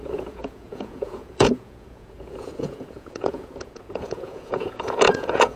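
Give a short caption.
Irregular clicks, knocks and rustling as an air rifle is handled and carried while the shooter moves on foot.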